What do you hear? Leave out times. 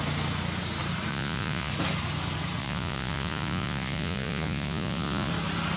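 A motor engine running steadily at idle, a continuous low hum, with a few sharp clicks over it.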